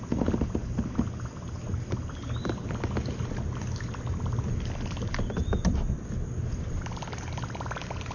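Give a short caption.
A steady high-pitched insect drone, typical of crickets or cicadas, with scattered sharp clicks and knocks from fishing tackle handled in a kayak.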